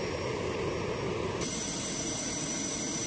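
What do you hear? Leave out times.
Honeywell TFE731 turbofan jet engine running steadily on its own after a cool start, now starting normally with its fuel control replaced.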